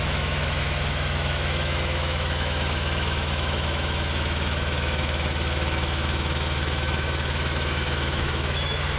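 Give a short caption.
Satoh Mitsubishi Bull compact tractor's engine running, driving a King Kutter II PTO rotary tiller through soil.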